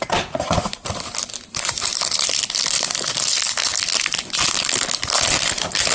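Foil trading-card pack being torn open by hand, its wrapper crinkling loudly as the cards are pulled out. A few light clicks of handling come first, and the crinkling runs from about one and a half seconds in until near the end.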